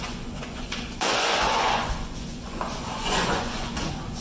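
Clear plastic and cardboard packaging being handled: a sudden loud crackle and clatter about a second in that fades over nearly a second, then a softer rustle a couple of seconds later.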